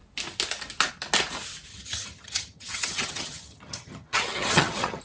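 Pattern paper being folded and creased by hand along a dart line: irregular rustling and crinkling of paper in short bursts.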